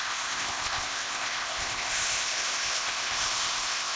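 Chicken strips and mushrooms sizzling in a hot non-stick pan over a high flame: a steady hiss that gets a little louder about two seconds in.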